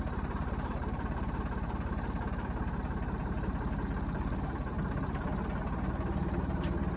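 Tractor diesel engine idling steadily right after start-up, heard close up, with a fast, even pulse.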